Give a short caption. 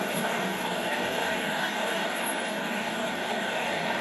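Steady rushing noise, like traffic or city ambience, from a documentary soundtrack played back through a tablet's speaker.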